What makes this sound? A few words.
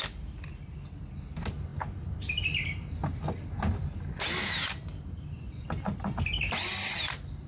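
cordless drill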